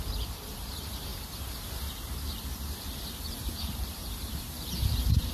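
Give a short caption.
Outdoor ambience: a steady high chirping of birds and insects over a low rumble, with a few soft thumps.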